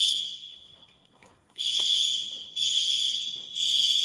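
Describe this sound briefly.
System Sensor SpectrAlert Advance fire alarm horns sounding in the temporal-three evacuation pattern, driven by a Notifier NFS-320 panel during a system test.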